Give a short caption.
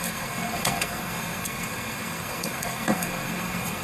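A few light, sharp clicks and ticks from a precision screwdriver on the small screws and metal shield of an opened smartphone.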